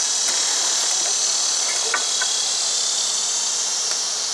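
Steady high-pitched chorus of insects in the yard, even and unbroken, with one small click a little over one and a half seconds in.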